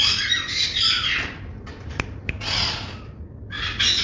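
Blue-and-gold macaw squawking in harsh, raspy calls: a long one lasting about a second and a half, then a shorter one near the three-second mark, and another starting just before the end. Two sharp clicks come between the calls.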